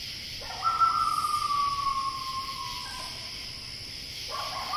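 Two long, drawn-out calls from a wild animal in the woods at night, each sliding slowly down in pitch. The first starts just before a second in and lasts about two and a half seconds; the second starts about four and a half seconds in. A steady chorus of night insects runs underneath.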